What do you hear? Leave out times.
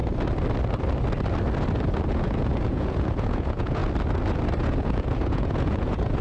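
Vintage biplane's engine idling steadily, heard from the open cockpit, with wind rumbling on the microphone.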